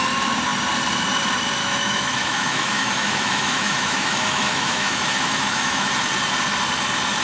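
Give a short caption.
Countertop food processor running steadily at full speed, a loud, even motor whine as it blends chickpeas, tahini, yogurt and lemon juice into hummus.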